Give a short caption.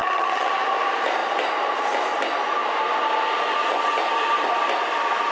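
JR West 227 series electric train at a station platform.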